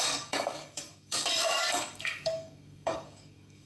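Metal ladle clinking and scraping against a cooking pot and a serving plate as sauce is scooped and spooned out: several sharp clinks, with one longer scrape about one and a half seconds in.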